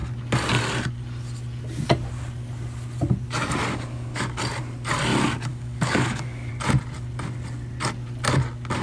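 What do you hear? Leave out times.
Targhee wool brushing and scraping against the fine wire carding cloth of a hand-crank Brother Drum Carder Standard, in a series of short, irregular swishes.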